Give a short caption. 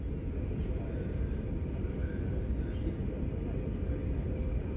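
Steady low rumble of a moving Mittelrheinbahn regional electric train, heard from inside the passenger car, with a faint steady hum over it.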